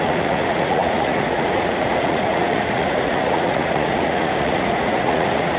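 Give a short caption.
Steady rushing of a shallow, rocky stream, its water running around the stones and through a sluice box set in the current.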